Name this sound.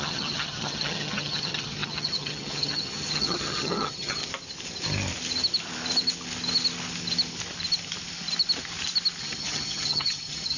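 insects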